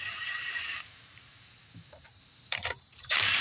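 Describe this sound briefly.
Small wrenches working the throttle linkage and carburetor nuts on a string trimmer: a long run of light metal clicks and ticks.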